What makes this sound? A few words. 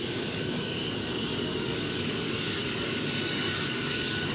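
mechanical roar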